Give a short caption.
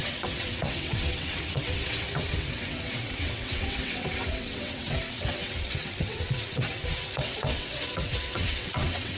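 Ground pork sizzling steadily in a frying pan while a wooden spatula stirs it, knocking and scraping against the pan now and then.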